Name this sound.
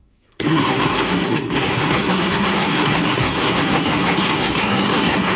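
mixer grinder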